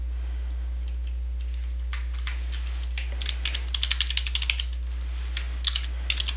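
Typing on a computer keyboard: scattered keystrokes from about one and a half seconds in, a quick dense run in the middle and another short flurry near the end, over a steady low hum.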